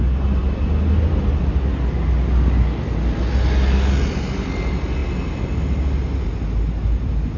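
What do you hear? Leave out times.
Wind buffeting the microphone with a heavy low rumble over outdoor traffic noise.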